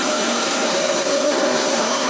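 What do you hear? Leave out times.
Double-screw AB co-extrusion blown film machine running: a steady whir and airy hiss from its extruder drives and cooling-air blower, with a couple of steady hum tones over it.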